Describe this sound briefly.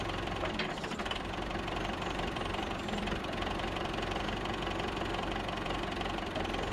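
Engine of a 1975 Case 580B Construction King backhoe running steadily while the rear backhoe boom and bucket are worked.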